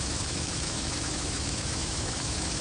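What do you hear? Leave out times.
Snowstorm wind: a steady rushing hiss with a low, fluctuating rumble that fades in and slowly grows louder.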